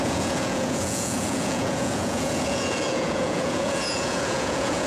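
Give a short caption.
Double-stack intermodal freight cars rolling past at close range, their steel wheels on the rails making a steady rumbling, rattling noise. A sustained wheel squeal rings throughout, with higher squealing tones coming and going.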